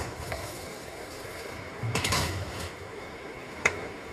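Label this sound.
frying pan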